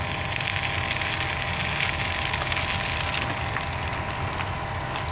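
Dense crackling, rustling noise, loudest from about half a second to three and a half seconds in, over a faint steady hum.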